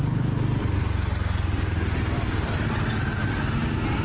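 Motor vehicle engine running close by, a low pulsing drone whose note drops about a second in, over street noise.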